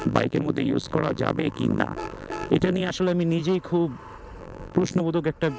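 Mostly a man talking over a steady low rumble of road and wind noise, with a brief vehicle horn toot among the talk.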